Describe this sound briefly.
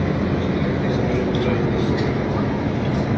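Inside a moving bus: a steady low rumble of engine and road noise.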